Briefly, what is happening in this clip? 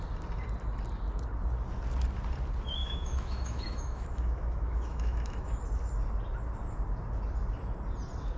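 Small birds chirping and calling, many short high calls scattered throughout, over a steady low rumble.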